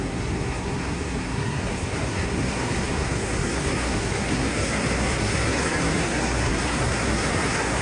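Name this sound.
floodwater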